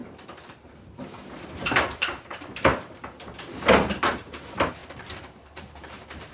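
A wooden desk being shoved and shifted by hand: a string of knocks and short scrapes, loudest about three and a half seconds in.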